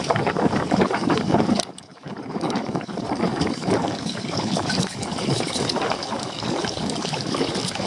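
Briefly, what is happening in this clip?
Water trickling and flowing in a steady rush.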